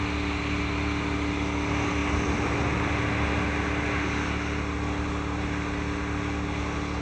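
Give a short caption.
EbbTide 2400 deck boat's engine running steadily under way, a constant drone over an even rush of water.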